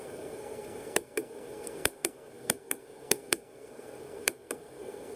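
Tactile push-buttons on a DSO138 oscilloscope kit board clicking as they are pressed and released, stepping the time base: about nine sharp clicks, mostly in close pairs a fifth of a second apart.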